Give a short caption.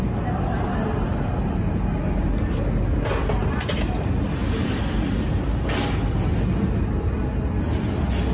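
Car assembly-line factory ambience: a steady low machinery rumble.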